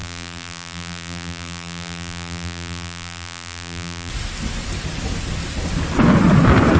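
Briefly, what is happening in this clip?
Thunderstorm: steady rain falling.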